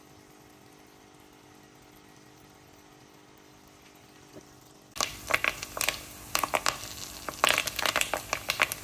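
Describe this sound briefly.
A faint steady hum.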